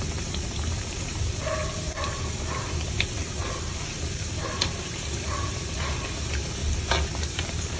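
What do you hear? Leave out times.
Egg-coated potato patties (bergedel) deep-frying in a pan of hot oil: a steady sizzle with scattered small pops and crackles.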